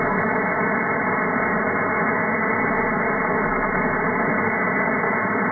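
Shortwave receiver in lower-sideband mode, tuned near the RWM time signal on 9997 kHz: steady static hiss cut off above about 2 kHz, with a few faint steady tones running through it. The time signal is weak, not super strong, under the noise.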